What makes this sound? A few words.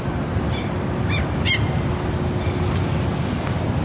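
gull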